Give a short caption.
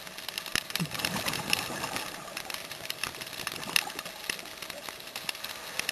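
Underwater sound of scuba diving.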